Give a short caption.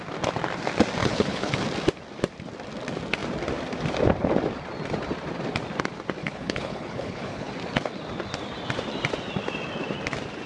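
Many fireworks and firecrackers going off at once in a dense, continuous crackle of bangs and pops.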